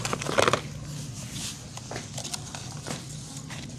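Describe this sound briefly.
Rustling and crinkling of plastic and paper with light clicks and knocks as toys are handled in a cardboard box.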